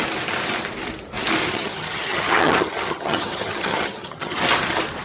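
Clear plastic bag crinkling and rustling as a rolled canvas in its paper sleeve is slid out of it, with louder crinkles about halfway through and again near the end.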